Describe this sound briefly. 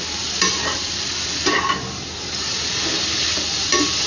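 Bitter gourd and onion masala frying with a steady sizzle in a non-stick kadai while a perforated steel spatula stirs it. The spatula makes irregular scrapes and taps against the pan.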